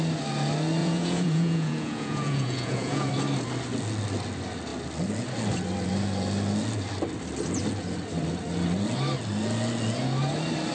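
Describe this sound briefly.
Car engine heard from inside the cabin during a motorkhana run, revving hard and easing off.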